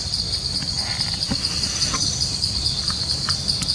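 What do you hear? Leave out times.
Insect chorus in forest.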